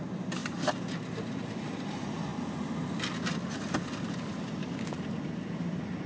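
Steady low hum of a car inside the cabin, with a few sharp clicks and crackles about half a second in and again around three to three and a half seconds in.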